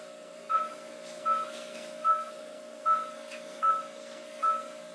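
Operating-room patient monitor beeping with each heartbeat: short high beeps evenly spaced about three-quarters of a second apart, roughly 78 a minute, over a steady low hum.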